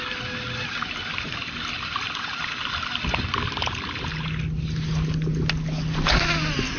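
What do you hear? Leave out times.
Water trickling and lapping against a fishing boat's hull.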